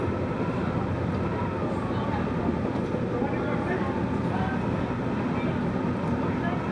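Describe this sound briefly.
Metra commuter train running at speed, heard from inside the cab car: a steady rumble of wheels on rail with a faint steady whine and occasional clicks over the track.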